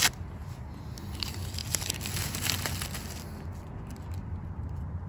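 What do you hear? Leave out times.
Blue masking tape and a plastic drop cloth, coated in still-tacky Flex Seal spray rubber, being peeled off a wooden table leg.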